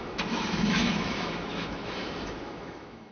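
Empty glass aquarium being turned on a wooden stand: a few knocks and a scrape of its plastic rim on the wood, then the sound fades away to silence near the end.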